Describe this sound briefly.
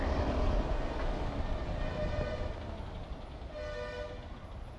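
A KTM 390 Adventure's single-cylinder engine and wind make a low rumble while riding slowly in city traffic.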